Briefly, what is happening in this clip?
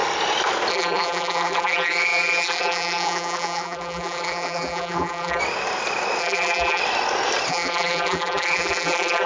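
Electric motor and geared drivetrain of an ECX Circuit 1:10 four-wheel-drive stadium truck whining in several bursts of acceleration, the pitch rising each time, with its tyres rushing over gritty asphalt.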